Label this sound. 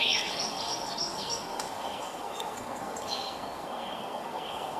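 birds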